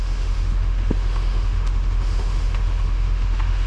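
Craftsman snowblower's small engine idling: a steady low rumble with a fast, even flutter.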